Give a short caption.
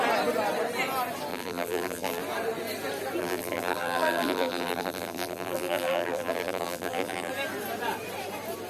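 People talking over one another, overlapping chatter from several voices.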